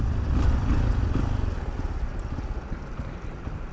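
Motorcycle running at low speed, heard from the rider's seat: a low, even rumble that grows gradually quieter.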